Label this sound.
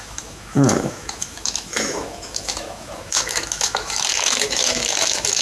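packaging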